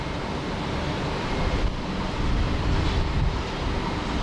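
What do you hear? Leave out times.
Heavy crane machinery running.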